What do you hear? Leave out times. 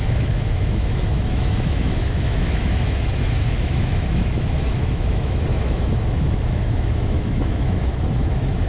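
Riding on a BMW C 400 X single-cylinder scooter: steady wind rumble buffeting the windscreen-mounted camera, with the scooter's engine running underneath and a faint high whine.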